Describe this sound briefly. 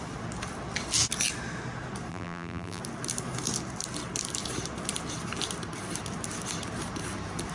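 Twine being pulled and tied into a bow around a cardboard package: quiet rustling of string on cardboard with scattered small clicks and taps.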